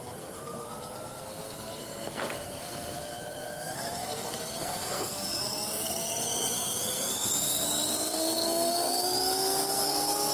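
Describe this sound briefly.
Electric 450-size RC helicopter spooling up.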